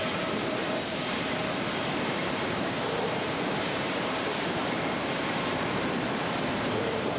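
Steady, dense noise of sawmill machinery running, with conveyors and chain transfers moving boards. A faint steady hum fades out about half a second in.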